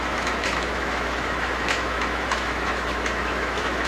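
Model intermodal train rolling past, a steady rumble with the wheels clicking irregularly over the track, about two or three clicks a second, over a constant low hum.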